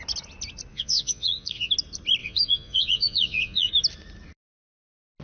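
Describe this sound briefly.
A run of animal calls. First, several bleating calls.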